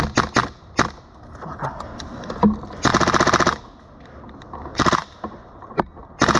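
Airsoft gas-blowback submachine gun, the HPA-powered Tokyo Marui MP7, firing: a few quick single shots, then two short full-auto bursts of under a second each, with a couple of single cracks between them.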